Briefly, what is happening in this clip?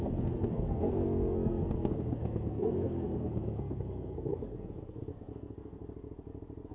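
KTM Super Duke V-twin engine heard onboard as the bike pulls through the gears, its pitch climbing in steps.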